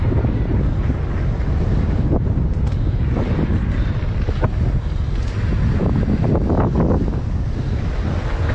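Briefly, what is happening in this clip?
Wind buffeting the microphone of a rider moving fast on a bicycle.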